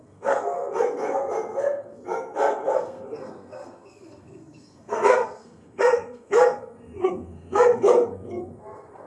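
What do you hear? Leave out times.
Dogs barking in a shelter kennel, in repeated volleys of short barks with brief lulls between them.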